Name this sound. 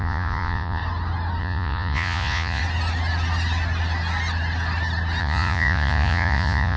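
bird flock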